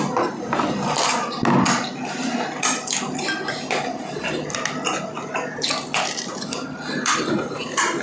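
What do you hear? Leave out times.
Cutlery and glassware clinking against dishes during a meal.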